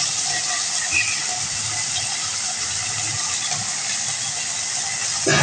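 Potatoes and peas in masala sizzling steadily in oil in a steel pan; the masala has begun to release its oil, the sign that the dry sabzi is cooked. A sudden knock right at the end.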